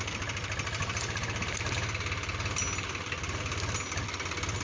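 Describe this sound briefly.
A tractor's diesel engine running steadily, with a rapid, even knocking beat.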